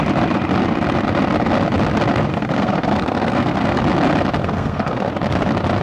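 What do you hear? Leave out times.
Aerial fireworks shells bursting in quick succession.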